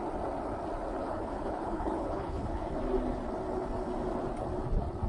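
Super73 S2 electric bike being ridden: steady rolling and rattle noise with a faint whine around the middle, and a brief knock a little past four and a half seconds in.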